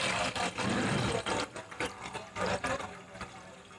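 Water poured from a bowl into a stainless steel pot: a steady splashing pour for about a second and a half, then thinning to a trickle and a few scattered drips that fade out.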